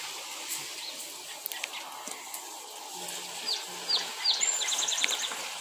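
Arabian horse grazing at close range: grass being torn and chewed in scattered crisp crunches. About three and a half seconds in, a songbird sings a short phrase of three quick downslurred notes followed by a fast trill.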